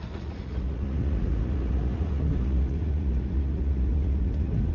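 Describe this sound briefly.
Freight train rolling past at close range: a heavy low rumble with steel wheels clacking over the rail joints.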